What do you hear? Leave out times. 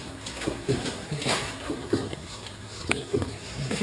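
A cockapoo licking at an ice lolly held to its mouth.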